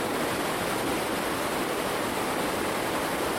福興村, Ji'an Township - Farmland irrigation waterways
Farmland irrigation waterways, Streams of sound, Hot weather
Zoom H2n MS+XY
Ji-an Township, 花23鄉道